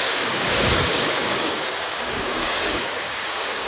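Tata Signa tipper truck dumping a load of sand: a steady rushing noise as the sand slides out of the raised body, with the truck's engine running. Low rumbles come at the start and again about a second in.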